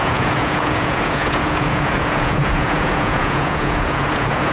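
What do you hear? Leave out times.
Steady rushing storm wind on the camcorder microphone.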